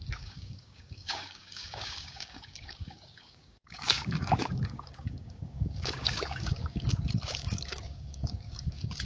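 Shallow water splashing and sloshing as a woven bamboo fish trap is worked down through grass in floodwater, in irregular small splashes with a brief break about three and a half seconds in.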